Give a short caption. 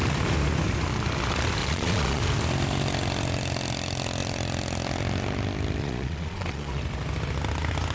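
A large pack of Harley-Davidson cruiser motorcycles rumbling along at low speed, their V-twin engines idling and revving lightly as they move off together.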